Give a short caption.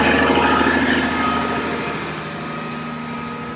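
Volvo 360 tracked excavator's diesel engine running steadily while the boom and bucket work.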